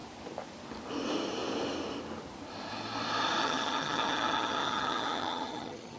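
A woman breathing slowly and audibly close to the microphone, two or three long breaths that swell and fade, as she rests just after a plank hold. A couple of small clicks sound about half a second and half a second in.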